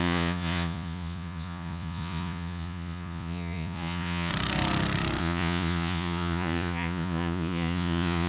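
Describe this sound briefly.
CycleKart's small engine running steadily.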